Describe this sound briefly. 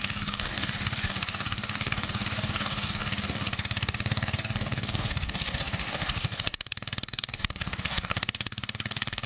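Predator 420cc single-cylinder go-kart engine running as the kart drives across a grassy field.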